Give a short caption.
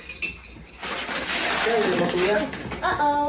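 Children's voices in a room.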